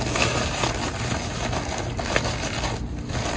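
Nylon fabric of a MoonShade awning and its carry bag rustling and crinkling as they are handled and pulled out, with a few short scrapes.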